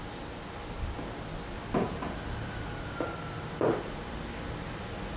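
African grey parrot knocking its beak against a clear plastic fruit container: two sharp taps about two seconds apart, with a softer tap between them.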